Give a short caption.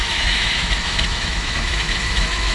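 Racing kart engines running in a continuous drone whose pitch drifts gently up and down.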